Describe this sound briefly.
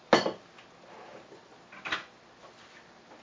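Sharp clanks and knocks as a stand mixer is taken apart, its head tilted up and its stainless steel mixing bowl lifted off the base: about five knocks.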